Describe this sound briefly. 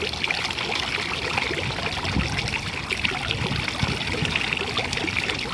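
Water from a tiered stone fountain trickling and splashing steadily into its basin.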